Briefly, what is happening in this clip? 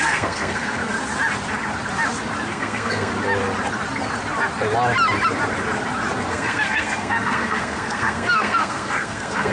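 A large flock of snow geese with Ross's geese calling nonstop, a dense chorus of many short overlapping calls with no break.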